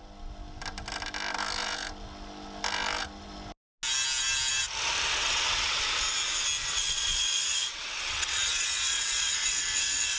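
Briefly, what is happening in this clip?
Electric bench grinders grinding a leaf-spring steel knife blank: a steady motor whine under the harsh rasp of steel on the abrasive wheel, dipping briefly when the piece is lifted off.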